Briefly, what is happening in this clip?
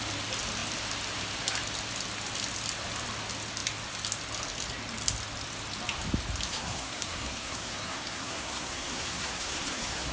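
Steady downpour of hurricane rain.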